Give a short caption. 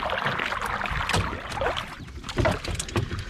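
Water swishing and lapping along the hull of a slowly moving wooden boat.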